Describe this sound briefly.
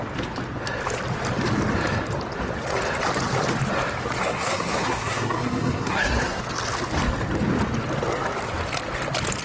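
Wind buffeting the microphone and water splashing against the side of a boat, with scattered short knocks.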